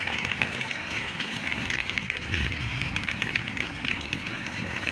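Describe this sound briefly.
Heavy rain pouring steadily, a dense even hiss with fine crackle of drops.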